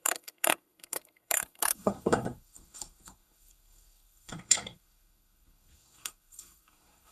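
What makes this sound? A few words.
chisel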